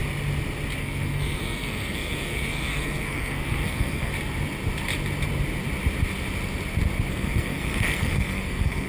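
Sailboat under way with its auxiliary engine motor sailing at about 1500 RPM: a steady rush of water along the hull over a low engine drone, with wind buffeting the microphone in occasional low thumps.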